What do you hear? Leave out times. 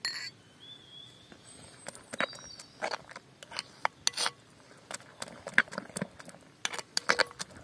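Metal spoon stirring and beating a thick egg batter in a plastic bowl.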